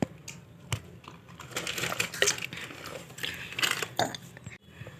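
Thin plastic water bottle crinkling as it is handled and its screw cap is taken off, with a few sharp clicks from handling early on and a crackly stretch in the middle.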